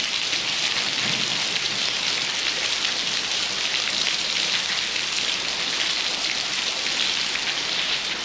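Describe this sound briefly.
Steady rain falling.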